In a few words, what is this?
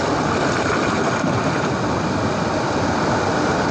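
ocean waves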